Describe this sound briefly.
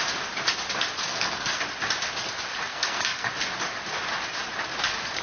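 Thunderstorm rain falling steadily, with many sharp drop hits throughout.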